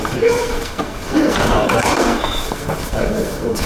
Koper, city streets - walking through stony streets
grey and cold spring monday, walking the streets ... passers-by wearing audible clothing